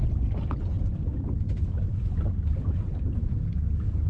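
Wind buffeting the microphone on a small boat at sea, a loud, steady low rumble, with a faint wash of water.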